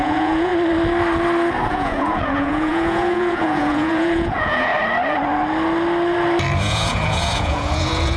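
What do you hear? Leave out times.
Drift car engine heard onboard: a low idling rumble.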